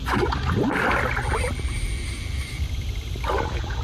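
Water splashing as a small alligator moves in the water: two splashy bursts in the first couple of seconds, the louder one starting sharply about a second in, then a smaller splash near the end.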